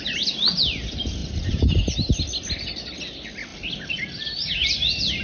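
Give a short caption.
Several birds singing in a marsh, many short chirping phrases overlapping throughout, over a low steady background rumble.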